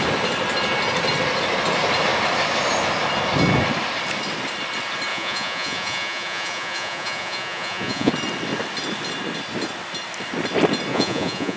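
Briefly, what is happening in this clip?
Norfolk Southern Triple Crown RoadRailer freight train rolling past, its wheels clattering over the rails.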